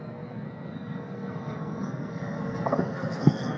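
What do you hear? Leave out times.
F-15E Strike Eagle's twin jet engines whining as the jet lands and rolls out.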